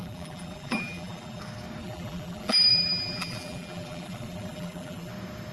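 Two sharp metal clinks as a hand tool knocks a freshly machined aluminium plate loose from its tabs in the stock. The second, louder one sets the plate ringing briefly. A steady low hum runs underneath.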